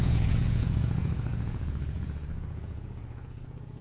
rodershausen, motorbike and car
At the main street that ist leading through the village. A motorbike and a car passing by.
Rodershausen, Motorrad und Auto
Auf der Hauptstraße, die durch das Dorf führt. Ein Motorrad und ein Auto fahren vorbei.
Rodershausen, motocyles
Sur la rue principale qui traverse le village. Une moto et une voiture qui passent.